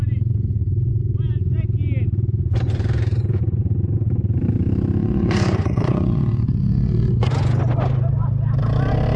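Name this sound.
ATV engine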